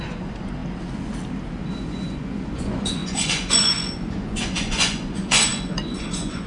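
Crockery clinking: a handful of sharp, ringing knocks of ceramic plate and sauce bowl in the second half, as fried fish balls are picked up and dipped. A steady low hum runs underneath.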